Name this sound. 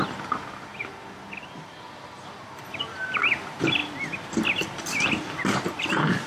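footsteps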